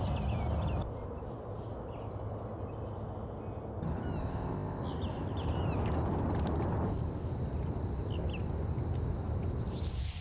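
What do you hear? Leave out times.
Wild birds calling with short chirps over steady outdoor background noise, the ambience changing abruptly several times.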